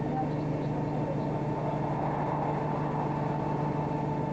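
Steady mechanical hum with several held tones over a rough low rumble, unchanging throughout.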